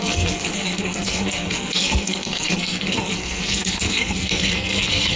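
Kitchen tap running a thin, steady stream of water into a sink.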